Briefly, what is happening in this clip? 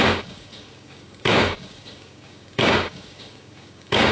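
Five loud, sharp hits, each with a short fading tail.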